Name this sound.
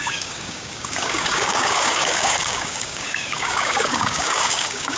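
kayak paddle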